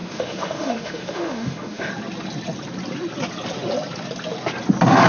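Water sloshing and trickling against a fishing boat's hull, with a short, louder rush of noise near the end.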